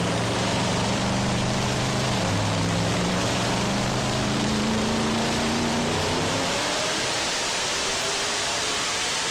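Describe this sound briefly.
632 cubic-inch big-block Chevy V8 in an S10 mud truck, very loud, making a pull on a chassis dyno.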